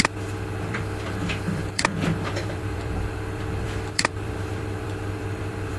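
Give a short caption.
Computer mouse clicking.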